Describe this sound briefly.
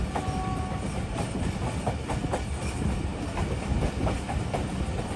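Passenger train running along the track, its wheels clattering over the rail joints in a steady stream of clicks under continuous rumble and rushing noise.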